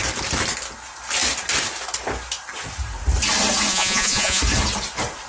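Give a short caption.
Egg-coated bread frying in oil in a pan, with scattered crackles and pops.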